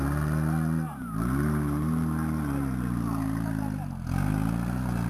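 Off-road 4x4's engine revving hard under load as the truck climbs a muddy slope. The revs drop briefly twice, about a second in and about four seconds in, and each time pick back up.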